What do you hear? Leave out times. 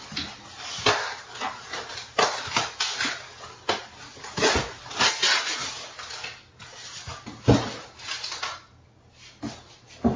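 Hands rummaging through a cardboard shipping box and its packing: irregular rustling, scraping, and small hard clinks and knocks.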